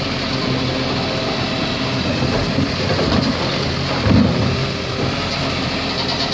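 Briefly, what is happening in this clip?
Volvo side-loader garbage truck running steadily while its hydraulic arm lifts and tips wheelie bins into the hopper.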